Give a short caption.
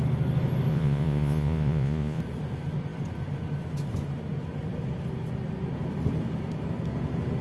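Scania OmniLink I city bus heard from inside the passenger cabin while driving.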